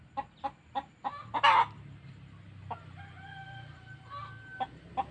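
Chickens clucking in a string of short calls, with one louder squawk about one and a half seconds in and a longer drawn-out pitched call near the middle.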